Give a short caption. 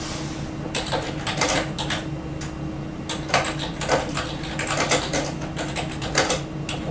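Typing on a computer keyboard.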